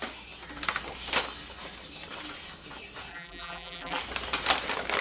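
A brown paper bag rustles and crinkles in a string of short, sharp crackles as a dog noses into it and tears at it. The crackles are densest about three and a half to four and a half seconds in.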